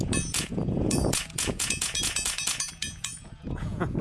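A rapid run of sharp cracks and clicks, several a second, densest in the middle, some followed by a short high ringing. A voice comes in near the end.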